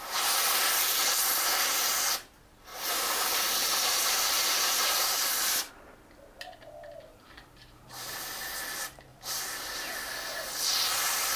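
Aerosol freeze spray hissing in four bursts, the third one short, sprayed onto a seized broken bolt to chill it so it can be worked loose.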